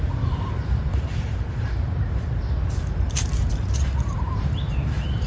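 A steady low rumble with a few short bird chirps: one about half a second in, another past the middle, and two brief higher rising-and-falling calls near the end. A few faint clicks come between them.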